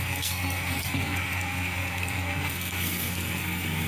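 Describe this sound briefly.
A paratha frying on an iron tawa, a steel spatula clinking and scraping against the pan as it is pressed and turned, with a sizzle.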